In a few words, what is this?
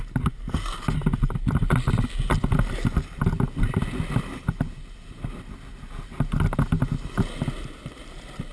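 camera handling noise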